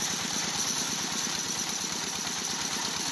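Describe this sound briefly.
Single-cylinder diesel engine running steadily with a rapid, even knock as it drives a belt-driven brick-crushing machine.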